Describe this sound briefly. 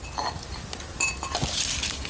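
Glazed earthenware bowls and a clay pot clinking and knocking lightly as they are picked up and set down, faint scattered clicks with a few short ringing chinks.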